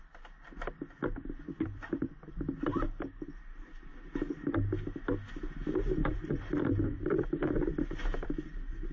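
Hands rummaging in the outside pocket of a nylon medical bag and handling the gear inside: an irregular run of clicks, knocks and rustling.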